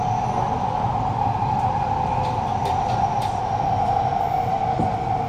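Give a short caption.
Kawasaki-Sifang C151B metro train running through a tunnel, heard from inside the carriage: a loud, steady mid-pitched whine over a low rumble.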